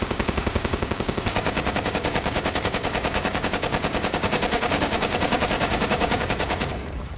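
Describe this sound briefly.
A rising rush of noise.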